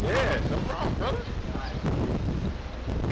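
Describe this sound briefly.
Wind buffeting a phone's microphone: a loud, continuous low rumble.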